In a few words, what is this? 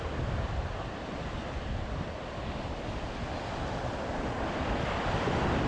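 ocean waves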